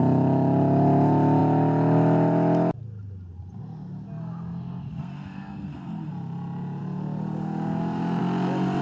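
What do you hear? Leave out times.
Subaru Impreza rally car's flat-four engine revving hard and changing gear repeatedly as it slides through a tarmac corner and accelerates.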